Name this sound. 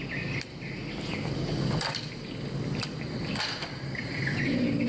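insects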